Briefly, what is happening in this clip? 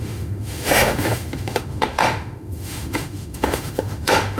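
Electric disc sander's 220 V motor running with a steady low hum, the sanding disc turning. Over it come a few sharp clicks and short scrapes of metal being handled on the sander's table.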